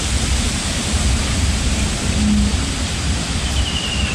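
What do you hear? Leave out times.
Wind buffeting the microphone with a steady low rumble, and leaves rustling.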